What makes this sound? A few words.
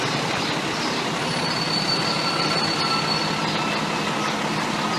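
fire engine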